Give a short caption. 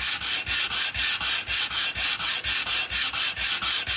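A small hand sanding block faced with 150-grit sandpaper rubbing back and forth along a thin wooden model wheel spoke in quick, even strokes.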